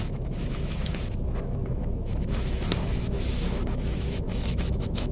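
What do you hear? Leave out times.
Paper rustling and crackling as a folded sheet of letter paper and a small printed tract are handled and slid together, in short scattered crinkles over a low steady background hum.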